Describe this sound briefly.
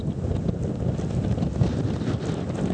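Strong gale-force wind buffeting the microphone, a dense steady rush.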